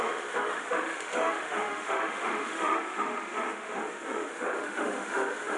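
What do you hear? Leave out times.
Lionel O-gauge model steam train running.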